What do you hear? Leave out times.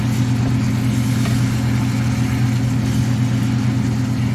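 Steady low electric hum, with a faint hiss from chicken livers simmering in a stainless steel frying pan.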